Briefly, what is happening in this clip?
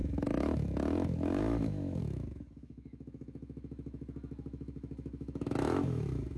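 Bajaj Pulsar NS400's single-cylinder engine through a Two Brothers slip-on exhaust with its dB killer removed.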